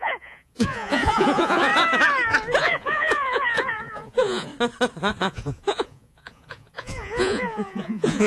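A woman laughing hard, in bouts with a short lull a little after the middle.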